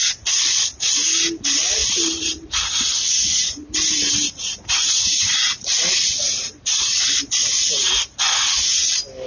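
Axe edge being stroked across 600-grit sandpaper for sharpening: a run of about fifteen short rasping hisses, a little under two a second, stopping about nine seconds in.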